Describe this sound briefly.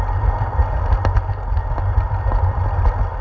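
Bicycle rolling along a concrete path, heard through a handlebar-mounted GoPro in its housing: a steady low rumble with frequent clicks and rattles from bumps in the pavement.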